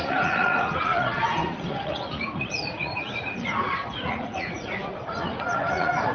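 Many caged birds calling at once: a dense mix of short chirps and high, falling whistles, with lower held calls among them.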